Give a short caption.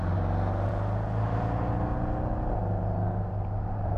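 Porsche 718 Boxster GTS engine and exhaust under way. The engine note rises and falls as the car accelerates and shifts.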